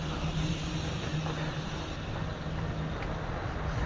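Steady rumbling background noise with an even low hum, without distinct knocks or events.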